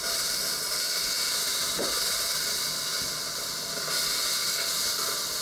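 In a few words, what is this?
kitchen hiss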